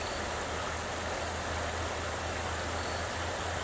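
Steady rush of river water running over shallow rocky riffles, with a constant low rumble underneath.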